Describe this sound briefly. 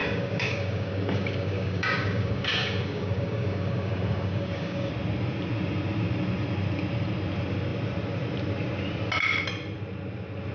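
Wooden spatula stirring a cream sauce in a non-stick frying pan.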